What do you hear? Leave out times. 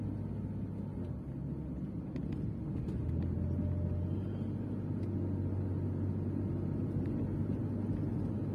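Car driving at steady speed, heard from inside the cabin: a low engine hum with tyre and road rumble.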